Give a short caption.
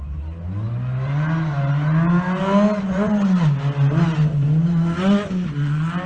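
Rally buggy engine revving hard across rough ground, its pitch climbing, holding and dropping as the driver works the throttle and changes gear.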